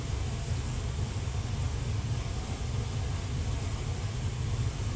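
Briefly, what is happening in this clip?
LSX 448 V8 with a Whipple 4.0 L supercharger idling on an engine dyno while it warms up, with a choppy rumble from its big camshaft.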